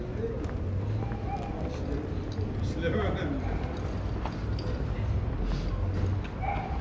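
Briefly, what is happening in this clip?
Pedestrian street ambience with passers-by talking.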